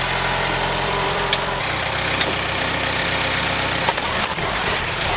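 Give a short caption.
Compact tractor engine running, its speed changing a few times.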